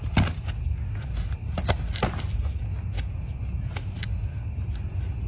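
Scattered sharp thumps and scuffs of two people boxing on asphalt: footwork and blows landing. The loudest come about half a second in and twice around two seconds in, over a steady low rumble.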